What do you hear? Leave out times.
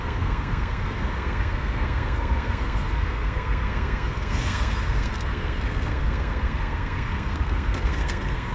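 Steady outdoor rumble and hiss, heaviest at the low end.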